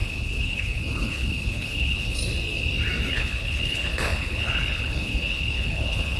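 A steady, high-pitched insect trill, typical of crickets, with two kittens faintly crunching dry kibble and a few light ticks, the clearest about four seconds in.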